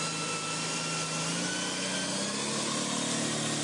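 Electric drag motorcycle doing a burnout: the electric motor gives a high whine that rises slowly, over the loud hiss of the rear tyre spinning on the track.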